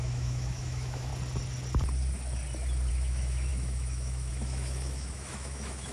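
Insects chirping steadily over a low steady hum, with one sharp knock about one and a half seconds in.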